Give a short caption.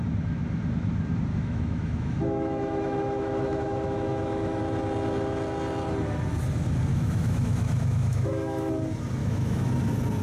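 CSX freight train approaching and passing with diesel locomotive engines rumbling. The locomotive's air horn sounds the grade-crossing pattern: two long blasts, a short one.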